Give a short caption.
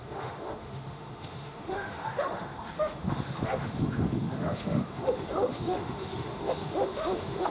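Px29 narrow-gauge steam locomotive working hard, with a rhythmic beat of exhaust chuffs as it approaches and passes close by, and a hiss of steam as it goes past.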